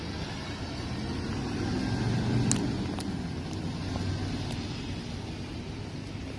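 City bus engine running as the bus drives past, a low rumble that swells to its loudest about two seconds in and then eases off, with a few sharp clicks near the peak.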